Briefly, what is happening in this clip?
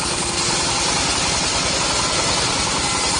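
Homemade band sawmill running with a steady engine drone and hiss while a teak log is pushed through the blade.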